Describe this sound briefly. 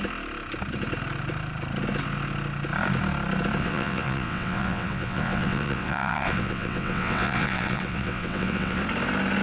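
2014 KTM 250 SX two-stroke dirt bike engine revving up and down under throttle on a trail, with a few sharp knocks and rattles from the bike.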